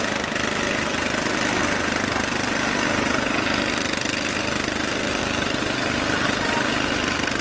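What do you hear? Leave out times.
Wooden fishing boat's engine running with a steady low thrum over the wash of surf.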